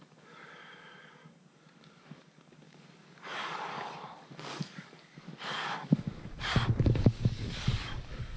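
A skier breathes hard through the nose and mouth, in a few short sniffs and loud breaths. About five and a half seconds in, wind starts buffeting the helmet-camera microphone, and skis hiss and crackle through deep powder snow as he drops in.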